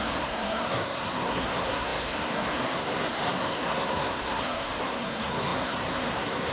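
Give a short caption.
Floodwater from a squall downpour rushing steadily over the ground in a fast, turbulent flow.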